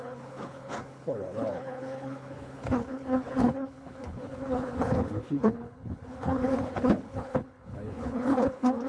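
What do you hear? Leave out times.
Honeybees buzzing over an open hive full of bees, a steady hum with individual bees swooping past close by, their pitch wavering up and down.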